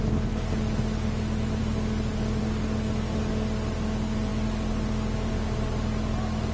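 Steady low hum and hiss of an old recording, with a faint wavering voice coming in near the end.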